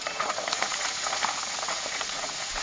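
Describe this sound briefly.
Batter-coated wrasse pieces deep-frying for tempura in hot oil: a steady sizzle full of crackling pops.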